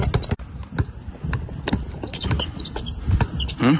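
Several basketballs being dribbled at once on a plastic tile court: a fast, irregular patter of overlapping bounces. A brief pitched call near the end is the loudest sound.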